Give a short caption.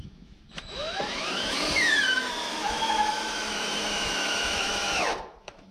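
Power drill driving a long bit through the corner joint of a rough-cut lumber frame, in two runs.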